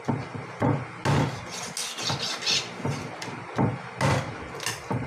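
Meat cleaver chopping chicken on a wooden chopping board: a series of sharp, irregularly spaced chops.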